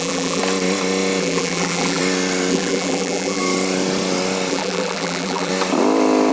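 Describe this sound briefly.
John Deere 3032E compact tractor's three-cylinder diesel engine running as the tractor works its loader grapple.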